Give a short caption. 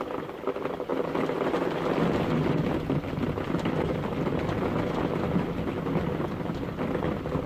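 Heavy rain falling steadily on a window pane and a garden.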